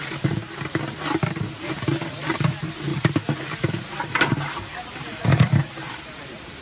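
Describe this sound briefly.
Long-handled metal scoop stirring a huge aluminium pot of boiling palav: scraping and sloshing through the rice and liquid, with sharp clinks of the scoop against the pot several times, over an irregular low rumbling.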